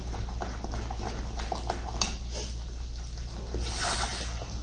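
Silicone spatula stirring thick, bubbling brigadeiro mixture in an aluminium pan: soft wet squelching with light scrapes and clicks, and a short hiss about four seconds in, over a steady low hum. The mixture is being cooked down on low heat towards the point where it comes away from the pan.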